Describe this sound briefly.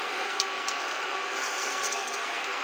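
A spatula stirring dissolving borax in a pot of near-boiling water on an induction cooktop: a steady hiss with a few faint scattered clicks against the stainless steel pot.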